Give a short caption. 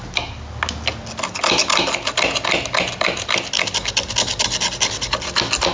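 Kitchen prep clatter of a knife, chayote pieces and a small steel strainer on a wooden cutting board: a few scattered sharp taps.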